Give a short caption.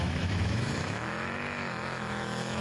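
Lifted mud trucks' engines revving hard through a mud pit, the pitch climbing and dropping with each burst of throttle.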